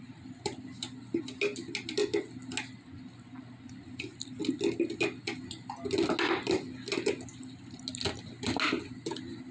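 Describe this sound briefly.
German Shepherd licking and gnawing at an empty plastic peanut butter jar held under its paws: irregular clicks, knocks and crinkles of the plastic in uneven flurries.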